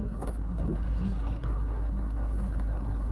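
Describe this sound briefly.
Hailstones and heavy rain striking a car's windscreen and roof, heard from inside the car: a handful of sharp, irregular knocks over a steady low rumble.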